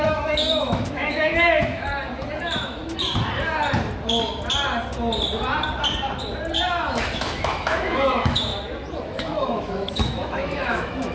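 A basketball bouncing and knocking on a hard court during play, under steady talking and calls from spectators in a large hall.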